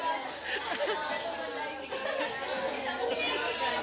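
Chatter of many students talking over one another at once, with no single voice standing out.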